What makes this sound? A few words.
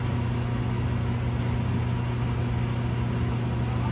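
machine hum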